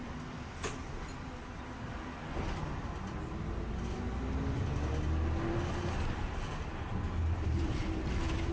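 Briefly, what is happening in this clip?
City bus interior.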